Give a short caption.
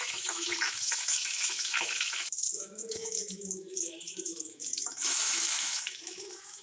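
Tempering for coconut chutney: hot oil sizzling in a steel kadai, with mustard seeds crackling and popping among curry leaves.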